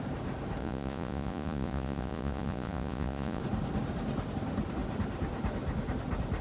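Wax crayon scratching faintly on paper in rapid short back-and-forth strokes as an area is shaded in.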